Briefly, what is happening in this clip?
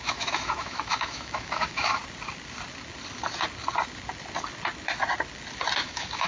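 Scissors cutting out a paper flower shape: many short, irregular snips, with the paper rustling as it is turned.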